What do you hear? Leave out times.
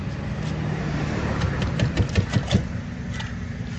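Large curved knife cutting and chopping through southern stingray flesh and cartilage on a wooden table, with scraping strokes.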